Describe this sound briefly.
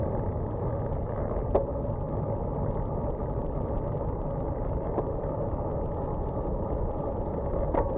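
Steady, muffled rush of wind and road noise from a road bicycle riding fast on wet pavement, as picked up by a bike-mounted camera's microphone.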